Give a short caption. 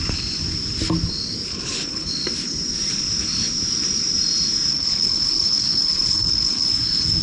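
Insects singing.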